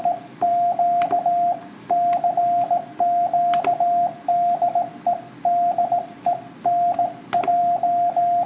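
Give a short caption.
Morse code sidetone from a Yaesu FT-950 transceiver's built-in keyer: a single steady tone of about 700 Hz keyed on and off in quick dots and dashes, character after character, as a touch paddle is worked.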